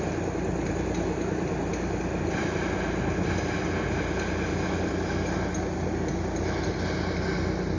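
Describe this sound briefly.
Boat engine running steadily: a constant low drone that holds the same pitch and level throughout.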